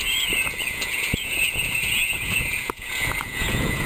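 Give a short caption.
Wind buffeting the microphone, with a few light knocks.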